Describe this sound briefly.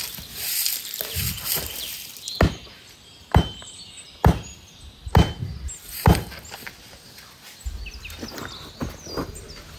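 Axe blows splitting firewood on a wooden chopping block.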